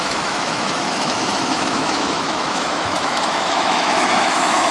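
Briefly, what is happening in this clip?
Ride-on miniature train of a 46 class locomotive and fourteen carriages rolling past on the track, a steady rumble of wheels on the rails.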